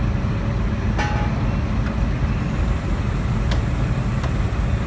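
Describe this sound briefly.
Engine of an aerial work platform running steadily as a low rumble.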